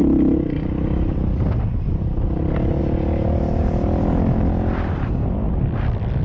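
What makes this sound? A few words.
dirt bike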